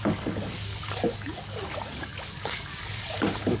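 Wooden oar working a small rowing boat, with a few short sharp knocks and splashes at uneven intervals over a steady low hum, and brief faint voices.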